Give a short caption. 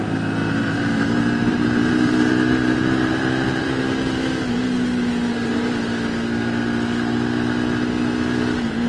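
Motorcycle engine running on the move.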